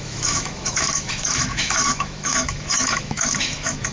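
A blade scraping the scales off a whole hilsa fish: repeated short scraping strokes, about two or three a second.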